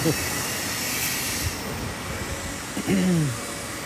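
Steady city-street background noise while walking outdoors, with a short burst of voice right at the start and a brief falling vocal sound about three seconds in.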